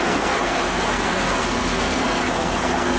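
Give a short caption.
Steady rush of sea water and wind around a catamaran under way, an even noise that holds level throughout.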